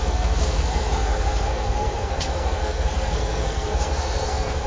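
Steady low drone of a passenger ferry's engines and machinery, heard from inside the ship, with a faint even hum above it.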